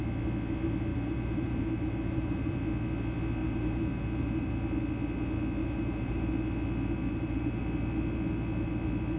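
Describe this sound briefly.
Boeing 767-300ER jet engine noise heard inside the cabin beside the wing in flight after takeoff.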